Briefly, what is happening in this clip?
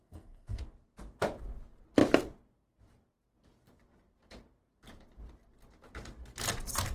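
Short scattered rustles and taps as a trading-card box is opened and a pack is lifted out.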